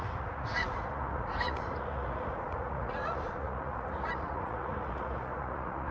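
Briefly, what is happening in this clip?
Geese honking: many short, upward-hooked honks in quick, irregular succession, over a steady low rumble.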